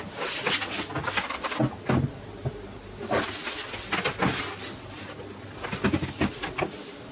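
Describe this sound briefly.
Clusters of short knocks and clicks from an HP ZBook 17 G4 laptop being handled, set down on a desk and having its lid lifted open.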